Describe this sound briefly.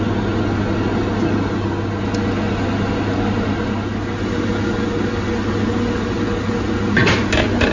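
Steady hiss of water boiling and steaming.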